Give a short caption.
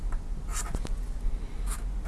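Felt-tip Sharpie marker drawing lines along a ruler: several short, scratchy strokes one after another.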